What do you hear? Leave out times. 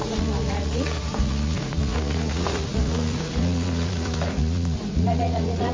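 Chopped onion, ginger and green chillies sizzling in hot oil in a frying pan, stirred and scraped around with a wooden spatula.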